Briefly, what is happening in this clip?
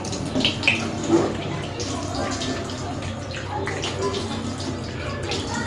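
Water running from a tap into a sink while hands scoop it up and splash it onto the face.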